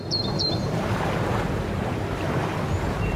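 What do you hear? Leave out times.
Small birds chirping over steady outdoor background noise.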